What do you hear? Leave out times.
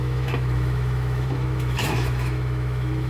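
Caterpillar 307 excavator's diesel engine running steadily, with frequent irregular sharp cracks and knocks as its bucket and mechanical thumb grab and break brush and branches.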